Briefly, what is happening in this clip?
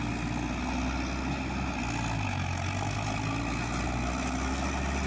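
Tractor diesel engines working under ploughing load.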